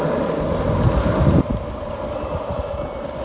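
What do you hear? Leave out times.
Loaded Icarus longboard rolling on asphalt.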